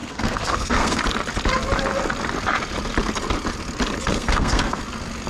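Giant Reign full-suspension mountain bike rolling fast over rock slabs and dirt singletrack: tyres rumbling and crunching, with frequent knocks and rattles as the bike hits rock edges.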